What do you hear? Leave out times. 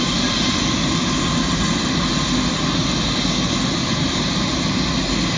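C-130 Hercules turbine noise on the ground during start-up: a steady, loud roar with a thin high whine that stays level throughout.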